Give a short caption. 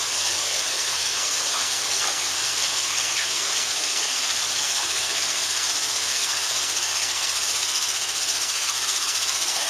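Loram shoulder ballast cleaner working on the track: a steady mechanical hissing, rushing noise from the machine as it digs out and screens ballast.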